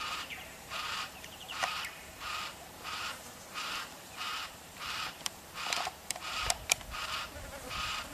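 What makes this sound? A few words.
cockatoo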